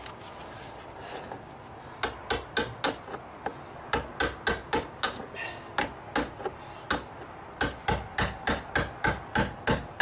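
Hammer tapping a chisel in quick, even strokes, about three a second, starting about one and a half seconds in. The chisel is cutting raised knots down flush on a weathered wooden deck stair tread.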